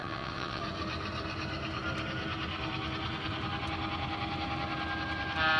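Athearn Genesis FP7 model diesel locomotive running along the track with a fine steady clatter, then its onboard sound system sounding one long, steady multi-tone horn blast from about five and a half seconds in, the loudest sound here.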